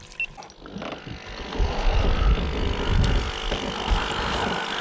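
Wind buffeting the microphone: an uneven low rumble that builds about two seconds in and eases toward the end.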